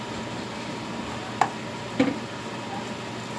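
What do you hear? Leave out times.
Steady hiss and low hum of batter pancakes (jeon) frying in two pans on the stove. A few sharp clicks of a utensil against a pan.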